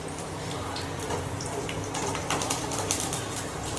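Chopped garlic sizzling in a little hot oil in a kadhai, a steady sizzle with scattered crackles that bunch into sharper pops about two to three seconds in.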